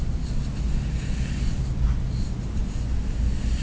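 Soft, irregular scratchy rubbing of a small hand-held scalp tool and fingers working through wet hair against the scalp, over a low steady room hum.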